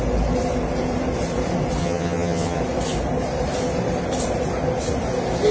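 Steady background hum and hiss with a faint constant tone, and a few faint scratchy ticks scattered through it.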